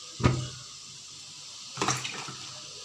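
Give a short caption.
A dog barking several times in short, separate barks.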